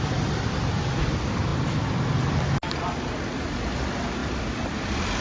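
Steady outdoor street noise with a low hum of vehicle traffic. It breaks off for an instant a little past halfway, then carries on.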